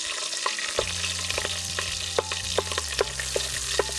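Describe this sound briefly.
Curry leaves, green chillies, onions and tomatoes sizzling in hot oil in an aluminium pot.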